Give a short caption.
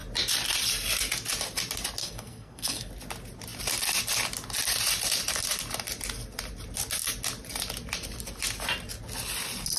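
Small plastic bags of diamond-painting drills crinkling as they are handled and opened, in irregular bursts with a few sharp clicks in between.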